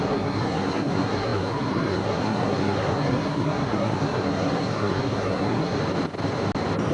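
Steady, loud rushing of the churning wake astern of a Project 207M minesweeper under way, with the ship's machinery rumbling beneath it and a thin steady high whine on top. The noise briefly drops a little after six seconds.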